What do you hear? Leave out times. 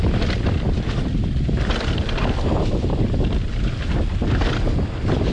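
Wind rushing over the microphone of a mountain bike descending a downhill dirt trail at speed, with a steady rumble and many short knocks and rattles from the bike over rough ground.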